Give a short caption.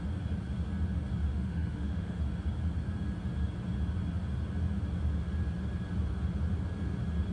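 Boeing 737 simulator's engine and runway sound during the takeoff roll: a steady low rumble of the twin jet engines at takeoff thrust, with a faint steady whine above it.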